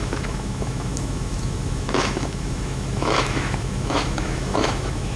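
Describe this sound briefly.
A person biting into a herring-and-butter appetizer.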